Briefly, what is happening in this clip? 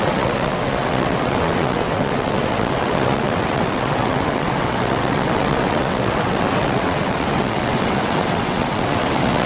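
Fast mountain river rushing through whitewater rapids over boulders: a loud, steady rush of water.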